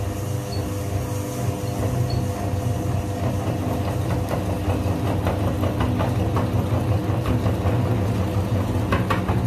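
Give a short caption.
Electric meat grinder motor running steadily as it grinds pieces of soap.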